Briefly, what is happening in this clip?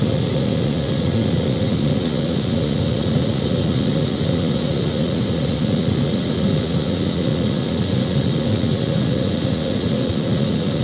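Cabin noise inside an Airbus A320-family airliner climbing after takeoff: a loud, steady roar of the jet engines and airflow with a constant low hum, and a few faint ticks.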